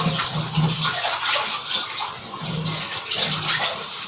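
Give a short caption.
Oil-greased hands pinching soft gulab jamun dough from a plastic bowl and rolling it into a small ball between the palms, a faint, irregular, sticky handling sound.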